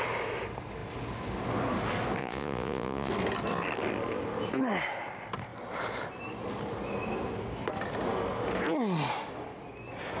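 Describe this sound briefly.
Plate-loaded hack squat machine's sled rolling up and down its rails through a set of reps.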